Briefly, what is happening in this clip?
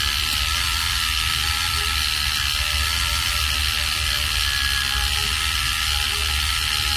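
K'nex ball machine running: the battery motor and plastic gears driving the chain lift make a steady whir.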